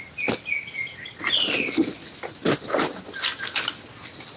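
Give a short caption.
Laundry being washed by hand in a plastic basin of water: irregular splashing, sloshing and rubbing of wet cloth, over a steady high insect drone.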